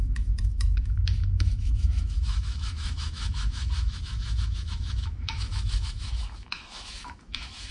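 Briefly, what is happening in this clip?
Fingers rubbing and scratching strips of masking tape down onto a wooden panel.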